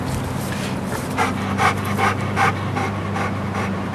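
American pit bull terrier panting hard, a steady rhythm of about two to three breaths a second, out of breath from tugging on a spring pole.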